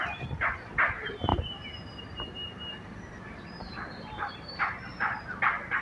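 A white baby rabbit chewing grass blades, a faint run of quick crunching bites about three a second. Thin bird chirps sound in the background.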